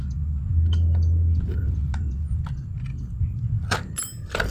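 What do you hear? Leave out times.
Handling noise from taking apart a pedal scooter: irregular clicks and knocks of metal frame parts, plastic pedals and an Allen key.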